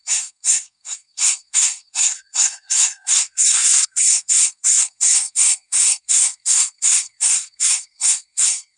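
Greater coucal nestling begging with a rasping hiss, repeated evenly about three times a second. A faint steady high whine runs behind it.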